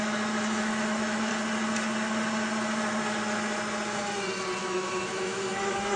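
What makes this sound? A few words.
meat grinder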